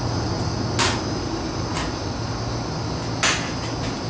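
Two faint, short clicks about two and a half seconds apart, as quarter-inch nuts are set into a table saw's miter slot, over a low steady hum.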